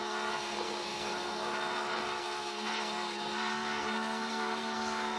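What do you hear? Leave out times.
Teande 2300 PSI electric pressure washer running steadily with its motor hum, while the wand's spray hisses onto the car.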